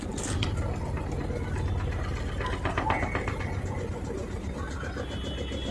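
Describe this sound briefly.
Godrej 6.2 kg top-load fully automatic washing machine in its spin cycle, the motor turning the drum fast with a steady low hum.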